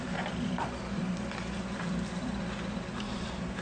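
Hand-stitching handling noise as a thread is fastened off in a paper book: a sharp tap right at the start and another just under a second in, then faint scratchy rustles of thread and paper. A steady low hum runs underneath.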